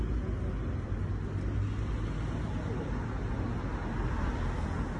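Steady road traffic with a low rumble, swelling a little about halfway through.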